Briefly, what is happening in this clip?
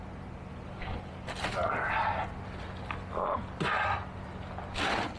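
A metal setting pipe knocking and scraping a few times against the inside of a steel well casing as the pitless adapter is worked into its seat. A steady low hum runs underneath.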